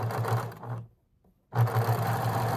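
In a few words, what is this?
sewing machine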